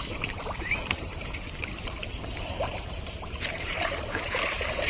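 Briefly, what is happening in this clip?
Hands and arms sloshing and splashing through thick, watery pond mud while groping for fish.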